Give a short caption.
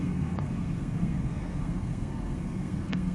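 Steady low rumble of vehicle engines.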